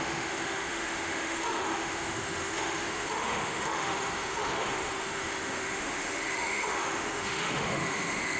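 Electric milling cutter of a hydraulic butt fusion machine being handled and lowered into the machine frame between the pipe clamps: metal scraping and knocking over a steady machine hum, with a louder clatter near the end.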